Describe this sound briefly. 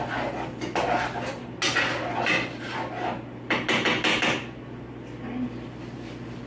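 Metal cookware and utensils clattering at a stovetop: irregular knocks and clinks.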